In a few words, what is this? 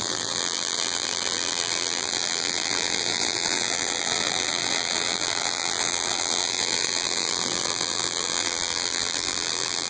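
water spray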